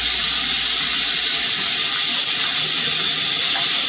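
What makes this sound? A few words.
water tap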